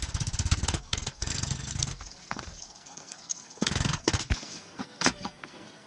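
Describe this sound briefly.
A motor-driven hand tool running in two bursts with a fast rattle.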